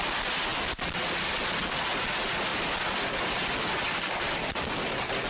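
A large stash of fireworks going off at once: a continuous, very loud barrage in which the individual bangs and crackles blur into one harsh roar. It is heard through a security camera's microphone, which it overloads into a distorted wash.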